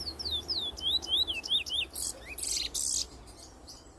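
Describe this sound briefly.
Caged bullfinch singing: a few short chirps.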